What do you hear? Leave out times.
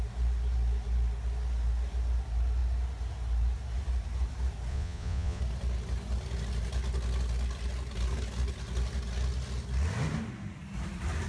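Twin Mercury Racing 525 big-block V8 marine engines running at idle through a custom stainless marine exhaust, a loud, steady low rumble.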